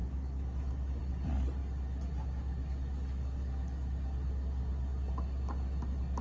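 Steady low machine hum from running equipment, with a few faint light clicks scattered through it and a brief louder rustle about one and a half seconds in.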